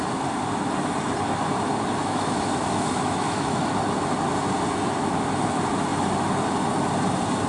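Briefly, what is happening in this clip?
Steady drone of a New Holland combine harvester working in wheat, with a John Deere tractor running alongside. The noise grows gradually louder.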